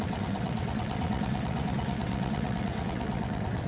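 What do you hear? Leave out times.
A boat's engine running steadily at an even pace.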